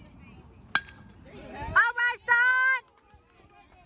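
A baseball bat hitting a pitched ball, a single sharp crack about a second in, followed by a spectator's loud, drawn-out shout in two parts lasting about a second, the loudest sound.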